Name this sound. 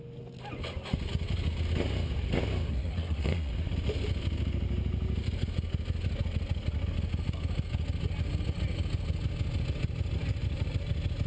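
motorcycle engine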